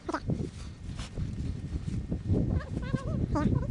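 Indistinct, wavering voice sounds, mostly near the end, over a steady low rumble.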